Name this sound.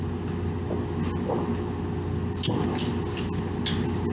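glass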